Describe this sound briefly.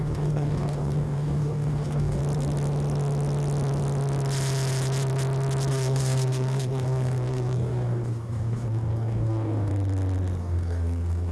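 Legend race car's Yamaha four-cylinder motorcycle engine running at high, steady revs.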